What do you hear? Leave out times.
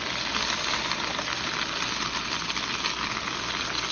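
Coins being fed into a self-service coin-counting machine: a steady clatter of loose change rattling through it as it counts.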